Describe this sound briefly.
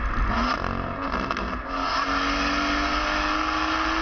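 BMW M2 (F87) N55 turbocharged inline-six heard at its tailpipes through a Valvetronic Designs valved stainless-steel exhaust with catless downpipe, while driving through a tunnel. The engine pulls through several accelerations, each rising in pitch and dropping sharply at a gear change.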